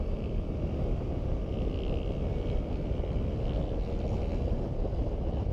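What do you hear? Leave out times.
Yamaha R3's parallel-twin engine running at a steady cruise, under heavy wind rush on the on-board camera's microphone at road speed.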